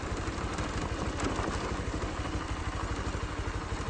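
Bajaj Pulsar motorcycle's single-cylinder engine running steadily at low speed while riding over a loose gravel track, its fast even firing beat under a constant rushing noise.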